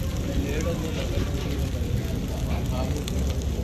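Low open fire burning under a bent steel truck axle to heat it for straightening: a steady rush with scattered small crackles.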